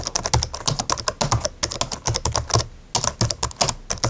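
Fast, irregular typing on a computer keyboard: a stream of key clicks with a short pause about two-thirds of the way through.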